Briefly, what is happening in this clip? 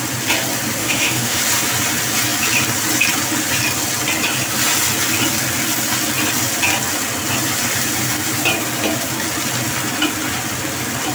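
Vegetables stir-frying in a wok: a steady sizzling hiss, with a metal spatula clinking and scraping against the wok at irregular moments as the food is tossed.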